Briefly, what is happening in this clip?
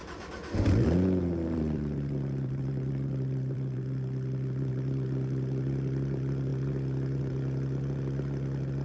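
2014 Porsche 991.1 GT3's 3.8-litre flat-six cold-starting through Dundon street headers, side-muffler deletes and an Akrapovič titanium centre section.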